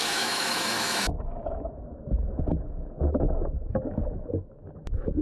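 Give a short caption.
Steady loud rushing of water.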